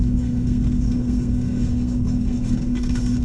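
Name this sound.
machine hum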